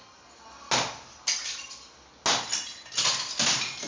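Hammer striking a wall of hollow clay bricks and breaking them apart: about five sharp blows, half a second to a second apart, each with a brittle crack and clatter of brick pieces.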